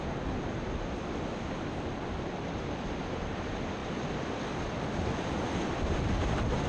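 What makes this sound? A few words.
river rapids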